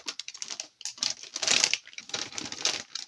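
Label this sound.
plastic bag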